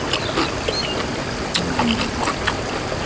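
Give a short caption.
Close-up chewing of raw beef: irregular wet clicks and smacks of the mouth over a faint steady outdoor background.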